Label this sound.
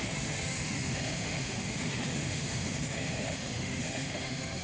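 freight train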